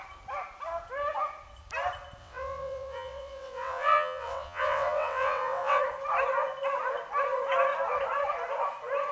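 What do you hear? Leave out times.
A pack of beagles baying on a rabbit's track, many voices overlapping in a steady chorus.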